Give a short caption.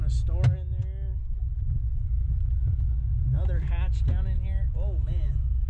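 A loud, steady low rumble throughout, under indistinct voices. A few sharp knocks.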